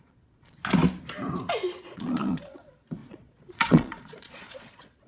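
A dog knocking against a wooden peg board as it snaps at pop-up pegs: a few sharp knocks, the loudest about three and a half seconds in, with a short pitched sound in between.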